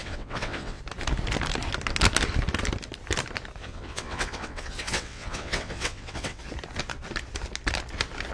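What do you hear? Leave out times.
Paper bag being crinkled and crumpled by hand in a dense, irregular stream of crackles.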